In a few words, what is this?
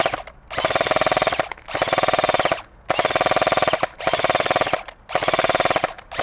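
airsoft gun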